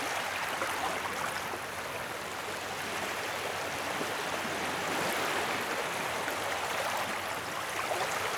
Tubkaek Beach - Close recording of small waves on the beach, in Thailand
During the night at Tubkaek Beach in Thailand, microphone very very close to the waves on the beach.
Recorded by an ORTF Setup Schoeps CCM4x2 in a Cinela Windscreen
Recorder Sound Devices 633
Sound Ref: TH-181019T01
GPS: 8.089738, 98.746327